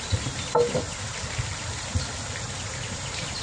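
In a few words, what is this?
knocking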